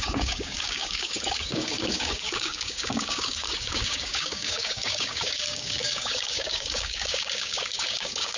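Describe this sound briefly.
Water pouring and trickling steadily, with scattered light clicks and knocks.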